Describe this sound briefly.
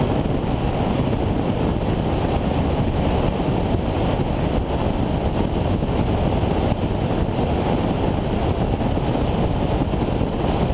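Steady wind rush buffeting the microphone, over the road and engine noise of a Honda VFR800X Crossrunner motorcycle cruising at a constant speed.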